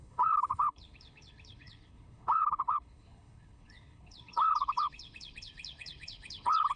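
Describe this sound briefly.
Zebra dove cooing.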